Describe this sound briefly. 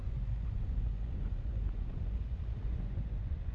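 Car driving along a cracked asphalt lane: a steady low rumble of engine and tyres on the rough surface.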